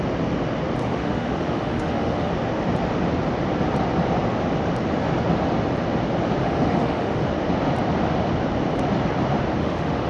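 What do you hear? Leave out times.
Steady city traffic noise, a continuous rumble of passing vehicles.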